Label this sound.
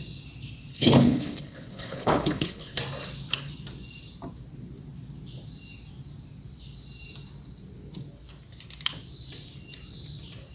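tool handling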